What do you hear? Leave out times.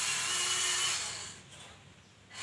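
Electric drive motor of a homemade cardboard RC truck whining as the truck drives.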